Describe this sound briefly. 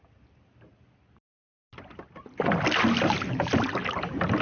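Handling noises on a small wooden fishing boat: scattered knocks, clicks and rustles as a nylon handline is sorted and let out over the side.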